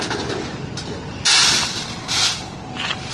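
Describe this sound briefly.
Pounded pearl millet tipped out of a mortar onto a thin metal tray: a few short rattling pours of grain on metal.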